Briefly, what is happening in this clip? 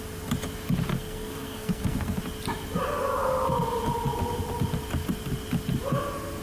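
Computer keyboard being typed on in irregular bursts of key clicks.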